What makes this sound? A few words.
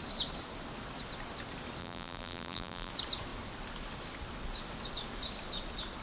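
bird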